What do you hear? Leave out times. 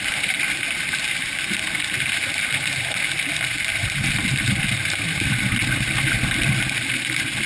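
Underwater ambience heard through a dive camera housing: a steady fine crackle and hiss.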